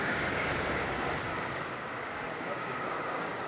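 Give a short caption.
A freight train approaches.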